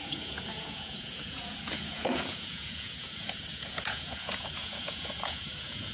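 A few sharp clicks and knocks, the loudest about two seconds in, as a Solo 633 chainsaw with its muffler off is handled and tilted on cardboard. Under them runs a steady faint high-pitched trill.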